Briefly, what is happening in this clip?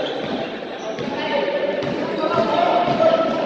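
A basketball being dribbled and bounced on an indoor court during live play, echoing in a large hall, under continual shouting voices of players and spectators.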